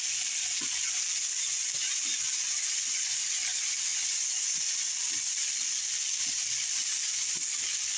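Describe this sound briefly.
Sliced zucchini, bell peppers and onion sizzling in oil in a non-stick frying pan, a steady hiss, while a spatula stirs them with faint scrapes and taps.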